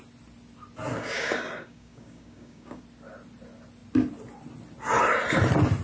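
A man's breathing close to the microphone, two longer breaths, with a single sharp tap a little after three and a half seconds in.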